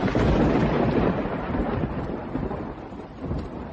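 Wind buffeting an outdoor camera microphone: a loud rushing rumble that starts abruptly and slowly eases.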